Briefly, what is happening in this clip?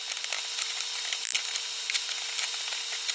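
Minced onion sizzling softly in a frying pan over medium-low heat as a spatula stirs it, being sautéed toward caramelized brown. Three sharp knocks of the spatula on the pan stand out.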